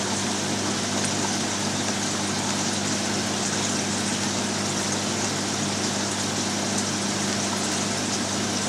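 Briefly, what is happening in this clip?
Reef aquarium pumps running with a steady low hum over an even rush of moving water.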